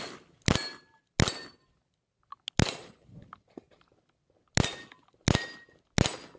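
Seven revolver shots fired at steel targets: three about two-thirds of a second apart, a pause, a single shot, another pause, then three more at the same pace. Some shots are followed by the brief ring of struck steel.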